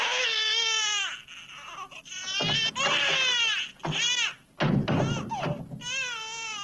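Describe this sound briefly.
A baby crying.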